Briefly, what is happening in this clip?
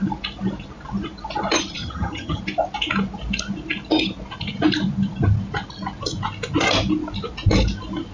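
Close-up eating sounds: metal forks clicking and scraping on stainless steel plates, with chewing and slurping of noodles, in a quick irregular run of small clicks.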